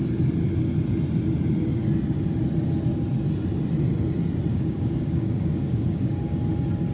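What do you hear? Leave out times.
Jet airliner engines and airflow heard inside the cabin.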